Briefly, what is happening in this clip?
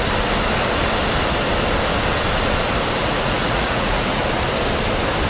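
Hair dryer running continuously, mixed with pink noise: a steady, even rushing hiss with a faint high whine and no change in level.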